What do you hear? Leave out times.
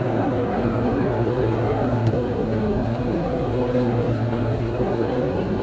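Steady road noise inside a moving car's cabin at freeway speed, with a low, steady hum under it.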